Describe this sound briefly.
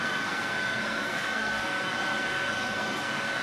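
24-volt fuel-fired parking air heater running: the steady rush of its blower fan with a steady high whine over it, as it burns fuel and blows out hot air.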